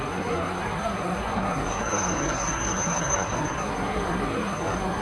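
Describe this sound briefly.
Steady road noise of a car driving through a highway tunnel, heard from inside the cabin: low engine and tyre rumble with an even hiss, unchanging throughout.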